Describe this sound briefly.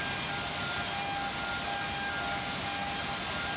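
Steady industrial roar at a blast furnace taphole, where the mud gun machine stands.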